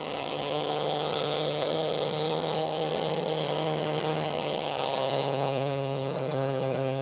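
Mercury outboard motors on small racing hydroplanes running flat out, a steady engine whine whose pitch sags slightly in the middle, with a second, lower engine note joining about five seconds in.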